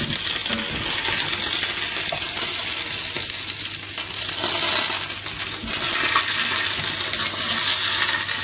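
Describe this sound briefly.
A whole chicken sizzling steadily as it browns in a hot casserole pot on a gas hob, with a couple of sharp knocks.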